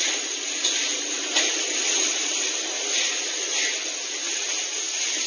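Rice sizzling in hot oil in a wok as it is stir-fried: a steady hiss with a few faint scrapes of the metal spatula against the pan.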